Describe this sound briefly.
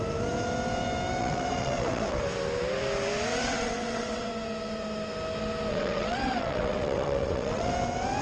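FPV racing quadcopter's brushless motors whining, heard from its onboard camera, the pitch rising and falling with the throttle over a rushing hiss.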